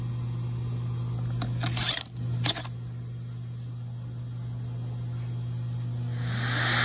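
Low hum, with a few sharp handling knocks about one and a half to two and a half seconds in. About a second before the end, a shop dust extractor comes on and its airflow hiss swells through the hose hooked to the drill guide.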